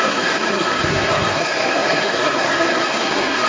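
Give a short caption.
Steady jet-turbine whine over a rushing noise from aircraft on the airport apron: several high, unchanging whine tones that hold level throughout.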